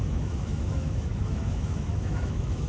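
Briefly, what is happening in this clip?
Steady low rumble of a small excursion motor ship under way, its engine and wind on the microphone mixed together.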